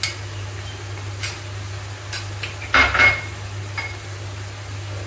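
Steel spatula knocking and scraping against a metal kadai of vegetable masala: a few light clinks, then a louder clatter about three seconds in.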